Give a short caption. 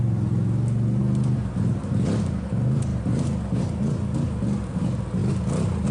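ATV engine running at a steady speed.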